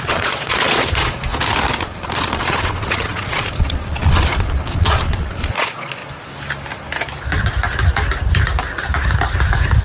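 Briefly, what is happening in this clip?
Crinkling and rustling of a kraft-paper coffee bag being handled, with many scattered small clicks and knocks.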